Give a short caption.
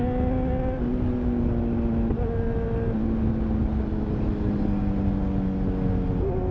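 Kawasaki Ninja 1000's inline-four engine under way.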